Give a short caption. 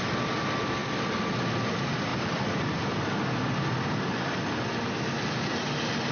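Curtain-sided freight wagons of a passing freight train rolling by on the rails: a loud, steady rumble of wheels on track.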